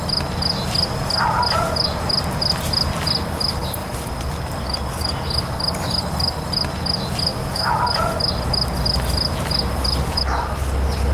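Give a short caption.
Outdoor summer ambience.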